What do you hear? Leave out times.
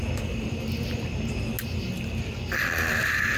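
A man drinking from a glass of beer against steady background noise.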